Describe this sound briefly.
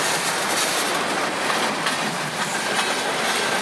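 Freight cars rolling past close by: a steady rumble and rattle of steel wheels over the rail joints, with brief high-pitched wheel squeals now and then.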